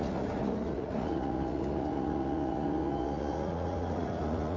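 Rally car engine running hard at high revs on a gravel special stage, heard onboard. It is held steady in one gear for about three seconds, then eases off near the end.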